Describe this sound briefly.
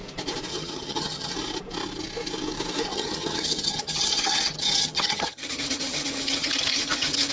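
Hand scrubbing of an aluminium mini dirt bike wheel, a rapid scratchy rubbing as blistered paint lifted by paint stripper is scrubbed off.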